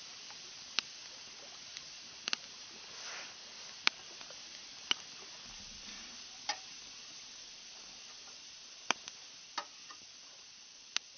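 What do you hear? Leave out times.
Wood campfire of birch logs crackling.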